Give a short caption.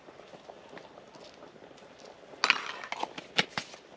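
Scattered clinks, taps and knocks of a metal spoon, bowls and a small bottle being handled.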